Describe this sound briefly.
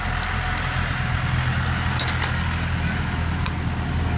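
Steady low rumble of a motor vehicle engine running.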